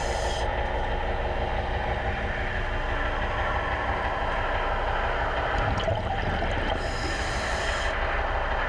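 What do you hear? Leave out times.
Underwater, a steady machinery drone with a constant low hum runs throughout.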